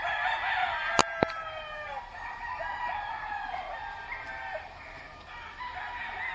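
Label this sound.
rooster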